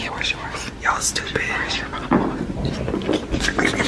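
Hushed whispering voices with a few faint handling clicks.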